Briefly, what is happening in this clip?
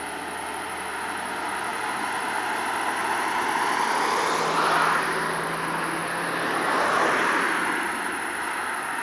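Two cars pass close by.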